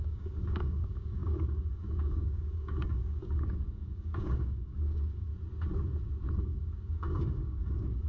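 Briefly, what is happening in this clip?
Steady low rumble of a 2022 Ram 1500 Classic pickup being driven over a bumpy test course, heard from beside the rear axle.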